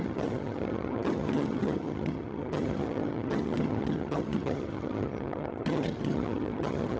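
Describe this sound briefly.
New Year's Eve fireworks: rockets and firecrackers going off in a loud, dense barrage.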